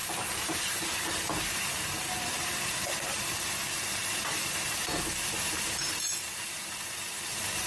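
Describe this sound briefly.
Tomatoes, cumin and curry leaves sizzling in hot oil in a steel kadhai while being roasted, with a metal spoon scraping and clicking against the pan several times as they are stirred.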